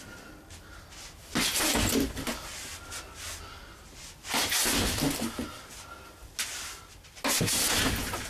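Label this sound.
punching bag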